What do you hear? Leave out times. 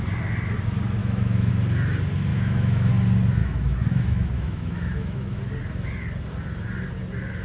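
A motor vehicle's engine rumble passing by.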